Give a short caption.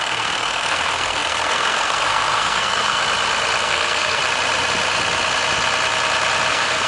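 International MaxxForce DT inline-six diesel engine idling steadily, heard close up in the open engine bay.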